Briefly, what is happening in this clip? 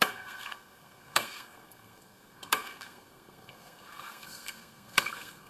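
An enamel soup pot being handled while diced potatoes are pushed down into the broth: five sharp knocks against the pot, spread out at irregular intervals, with soft rubbing and stirring noises between.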